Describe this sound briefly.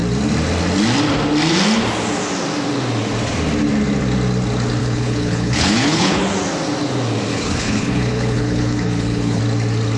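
Nissan 300ZX Z32 twin-turbo V6 running with an exhaust of only the downpipes, no rest of the system fitted.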